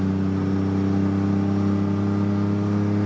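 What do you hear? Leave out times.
The engine of a heavy turbocharged SUV pulling hard under full acceleration, heard from inside the cabin.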